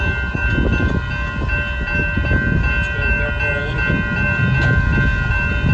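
Railroad crossing warning bell ringing steadily while the crossing gates go up, over a low rumble from the train.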